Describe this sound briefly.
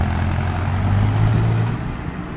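Mahindra Yuvo 575 DI tractor's diesel engine running as the tractor pulls through mud, its note rising and falling with load.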